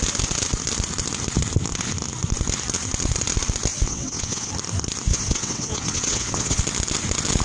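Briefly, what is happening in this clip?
Ground fountain fireworks spraying sparks.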